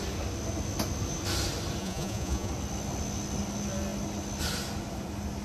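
Steam locomotive 378.78 running slowly with its coaches during shunting: a steady low rumble, with a few short bursts of hiss and one sharp click about half a second in.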